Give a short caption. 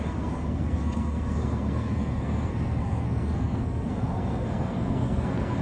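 Distant rumble of a Vande Bharat Express electric trainset approaching at high speed, growing slowly louder.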